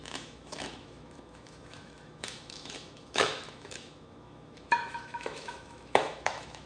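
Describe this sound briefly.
Shell of a whole cooked Dungeness crab cracking and snapping as the top shell is pried off the body by hand. A series of separate cracks.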